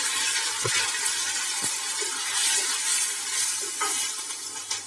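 Hot oil sizzling in a stainless steel kadai around mustard seeds, curry leaves and chillies while turmeric powder is stirred in with a spatula. Two sharp clicks come about one and two seconds in, and the sizzle fades near the end.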